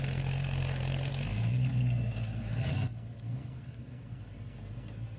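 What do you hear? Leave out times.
A Dodge Challenger muscle car's engine runs loud as the car accelerates toward and past the camera.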